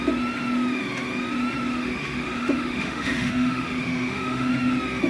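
Anycubic Kossel delta 3D printer printing: its stepper motors whine, the pitch rising and falling over and over as the carriages move, over a steady low hum, with a few faint clicks.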